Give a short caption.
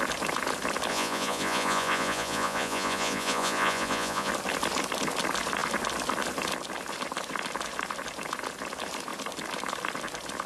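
Pork dinuguan (pork blood stew) simmering in a wide metal pan.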